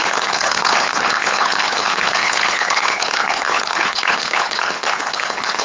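Audience applauding: many people clapping at once in a dense, even patter.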